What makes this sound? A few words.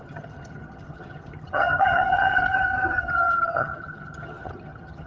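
rooster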